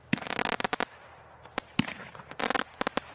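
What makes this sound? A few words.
fireworks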